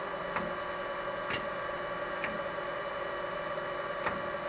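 Metal lathe running in forward with the power feed engaged on the carriage, not cutting: a steady gear whine with a few light clicks spread through it.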